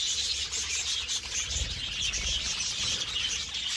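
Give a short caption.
A flock of budgerigars chattering and chirping while their beaks scrape and gnaw at a cuttlebone, a steady, busy rasping chatter.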